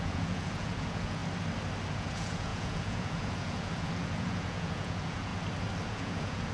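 Curry sauce boiling in a frying pan on a gas stove: a steady bubbling hiss, with a steady low hum beneath it.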